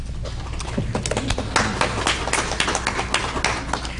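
A small group of people applauding, starting about a second in, with the separate hand claps easy to pick out.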